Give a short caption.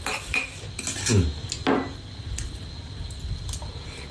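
Metal spoon clinking and scraping on a ceramic plate during a meal: irregular sharp taps throughout.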